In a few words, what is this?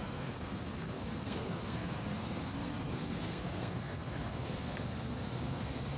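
insects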